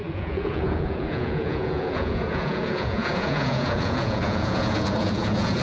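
Jet aircraft engine noise as military jets fly low past, a steady noisy rush that grows brighter and slightly louder in the second half.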